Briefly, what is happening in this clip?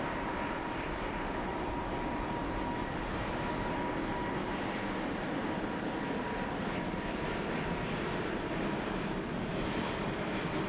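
Airbus A380's four Engine Alliance GP7200 turbofans at takeoff thrust during the takeoff roll.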